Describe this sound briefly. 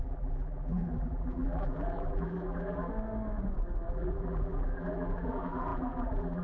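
Ferrari 458's 4.5-litre V8 running at a steady highway cruise, with wind rush through the open top.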